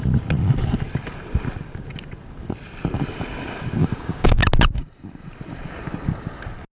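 Shallow surf washing around a wading angler's legs, with wind on the microphone. About four and a half seconds in, a quick run of loud splashing slaps as a summer flounder is lifted from the water by hand; the sound cuts off suddenly near the end.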